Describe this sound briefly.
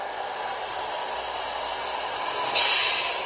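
Simulated truck diesel engine sound from a Tamiya MFC-03 sound unit, played through the RC truck's small loudspeaker as the model drives.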